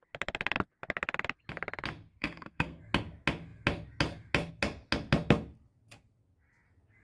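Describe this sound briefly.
Steel carving chisel pushed by hand through wood, paring out a relief.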